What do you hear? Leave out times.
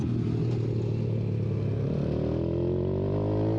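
Racing pit bike engine heard from onboard, revving higher and higher under hard acceleration.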